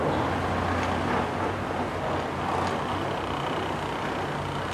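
Tour boat's engine running at a steady drone, with the rush of water and wind over it.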